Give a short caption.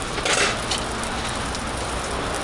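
Millet pancakes and meat patties frying in oil on a flat steel griddle, a steady sizzling hiss.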